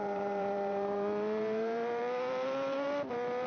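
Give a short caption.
A 2007 (K7) Suzuki GSX motorcycle's four-cylinder engine running at a steady mid-range pitch while the bike is ridden through bends, with brief throttle lifts.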